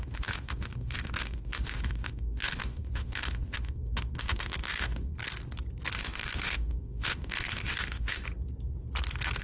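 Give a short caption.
Angstrom Studio WRM (MoYu WeiLong WR M) 3x3 speed cube being turned fast during a solve: quick runs of plastic clicks and clacks as the layers snap round, in bursts with brief pauses between. The cube is factory-lubed with Angstrom Project A and B and is described as dry, crunchy and very quiet.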